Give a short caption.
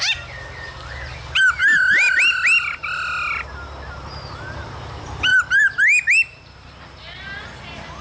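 Black-throated laughingthrush singing in loud, repeated bursts of quick, quavering whistled and warbled phrases.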